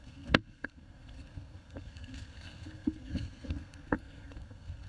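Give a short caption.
Choppy sea water sloshing and slapping against the hull of a Hobie Revolution 11 fishing kayak in 3–4 ft swells, with scattered sharp knocks and a few louder surges as bigger waves hit.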